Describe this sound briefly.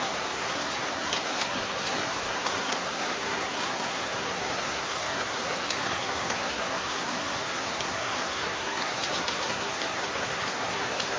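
Heavy rain falling steadily, with scattered sharper drop ticks.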